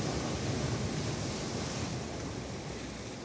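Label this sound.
sea waves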